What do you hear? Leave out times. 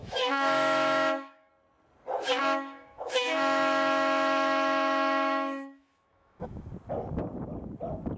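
Leslie RS-3L three-chime locomotive air horn blown by hand off a portable air compressor: each blast sounds a chord of several tones, with a rough, uneven start before it settles. Two short blasts.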